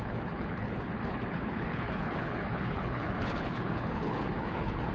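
Steady engine and road noise heard from inside the cab of a moving vehicle, with no distinct events.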